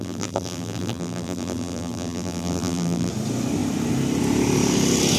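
Motor vehicle engine running: a low rumble that grows steadily louder through the second half, with a couple of light clicks about half a second in.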